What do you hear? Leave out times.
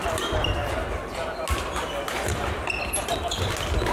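Badminton play in a large sports hall: repeated sharp racket strikes on shuttlecocks and thuds of footwork on the court floor, from this and neighbouring courts, over a background of indistinct voices.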